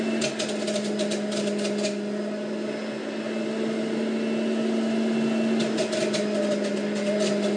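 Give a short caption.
Electric centrifugal fruit juicer running with a steady motor hum.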